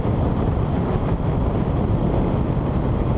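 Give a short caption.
Honda CR-X driven at speed: loud, steady wind buffeting on a bonnet-mounted camera's microphone, with engine and road noise underneath.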